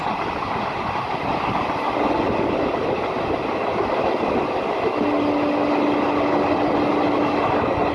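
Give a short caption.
Passenger train running along the track, heard from an open coach window: a steady rumble of wheels on the rails with rushing air and some wheel clatter.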